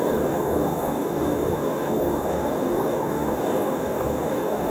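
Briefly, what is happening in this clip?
Car driving on a highway: steady road and engine noise.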